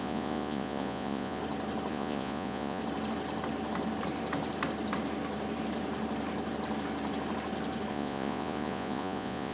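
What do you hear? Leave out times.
An engine running steadily with an even hum.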